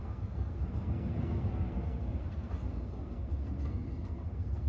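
Moving train heard from inside the carriage: a steady low rumble of wheels on the rails, with a few faint ticks and rattles.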